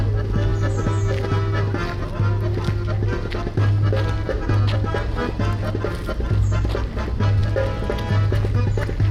Voorhout, Centrum, Nederland - The Hague Sculpture 2012
The Hague Sculpture 2012 Lange Voorhout. Part of the 'Rainbow Nation' exhibition.
Some technical glitch forced me to do an unfortunate edit somewhere in the middle. But I like the atmosphere so much that I submit it anyway.
The Hague Center, The Netherlands, 22 July 2012